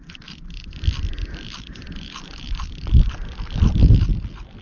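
Fly reel clicking as line is reeled in on a hooked trout, with gusts of wind buffeting the microphone, the strongest about three and four seconds in.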